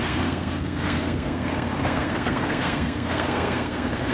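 Thin plastic produce bags crinkling and rustling in uneven bursts as bunches of spinach are handled in them.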